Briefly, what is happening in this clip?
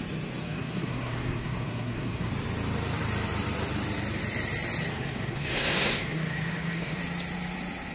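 A motor vehicle engine hums steadily.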